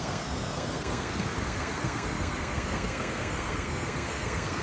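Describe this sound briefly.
Iguazu Falls' cascades and rapids: a steady, dense rush of falling water.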